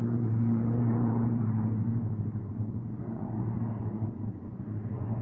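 Low engine hum of a motor vehicle passing, swelling about a half to one and a half seconds in and then easing off.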